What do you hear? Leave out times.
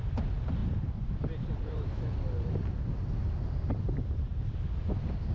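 Strong wind buffeting the camera microphone, a steady low rumble throughout, with choppy wind-driven waves slapping around the kayak.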